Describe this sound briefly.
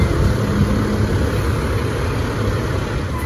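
Diesel engines of fire engines and a propane tank truck driving slowly past one after another: a steady low rumble that swells as each truck goes by.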